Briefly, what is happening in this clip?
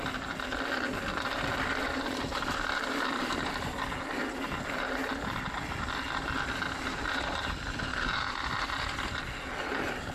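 Mountain bike riding a dirt trail, picked up on a GoPro action camera: a continuous rush of tyre and wind noise on the microphone, with small rattles and knocks from the bike.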